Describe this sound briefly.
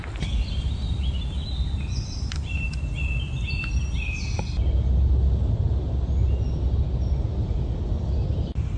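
Forest ambience of songbirds chirping and trilling, several at once, over a low steady rumble.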